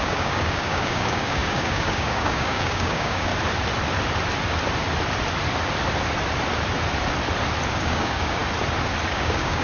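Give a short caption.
Light rain falling steadily: an even hiss with scattered small drop ticks.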